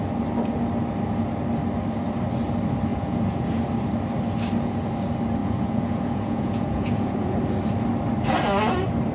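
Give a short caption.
Interior noise of a Class 345 electric train under way: a steady rumble of wheels on rail with a steady hum from the traction and onboard equipment.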